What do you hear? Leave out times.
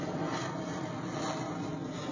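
Military fighter jet flying past overhead, its engine noise loud and steady.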